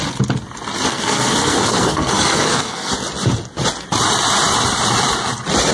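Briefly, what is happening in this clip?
Plastic bags crinkling and rustling as things are pushed around and rummaged through by hand.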